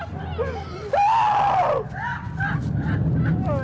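People screaming and crying out in distress. One long, loud scream about a second in, more cries after it with falling pitch near the end, over a low steady rumble.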